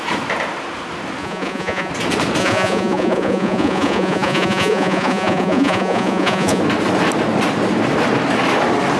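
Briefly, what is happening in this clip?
Vintage Porto tram running along street track, heard from inside the car.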